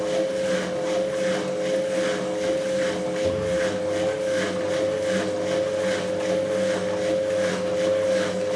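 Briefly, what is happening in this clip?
Eudora Goldkind EU 340 front-loading washing machine on a rinse cycle: the drum motor runs with a steady whine while the wet laundry tumbles in the drum.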